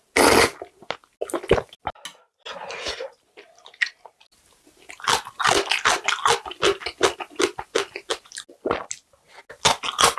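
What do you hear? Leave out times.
Close-miked chewing and crunching of food, in dense runs of quick crunchy bites separated by short pauses.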